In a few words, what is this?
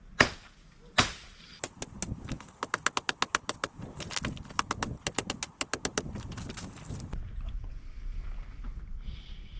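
knocking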